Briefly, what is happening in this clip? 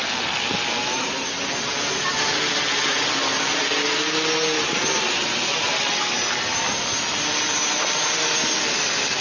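Tricopter's three electric motors and propellers buzzing in flight some way off, the pitch wavering up and down as the throttle changes, over a steady high hiss.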